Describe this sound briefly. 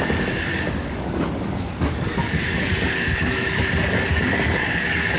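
NSW TrainLink H set (OSCAR) electric multiple unit running across a rail bridge.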